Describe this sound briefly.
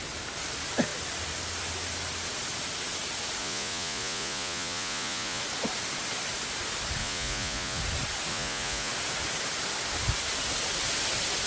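Steady rushing of a waterfall cascading over rock, an even hiss of falling water.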